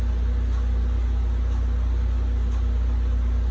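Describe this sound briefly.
A steady low hum with a faint buzz above it, unchanging.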